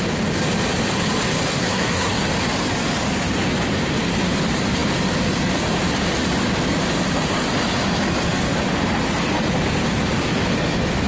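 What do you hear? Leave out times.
Union Pacific freight train's covered hopper cars rolling past close by: a loud, steady noise of steel wheels running on the rails.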